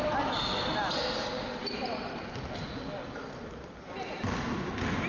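Basketball game in a gym: a basketball bouncing on the court floor as players dribble, with players' voices calling out in the echoing hall.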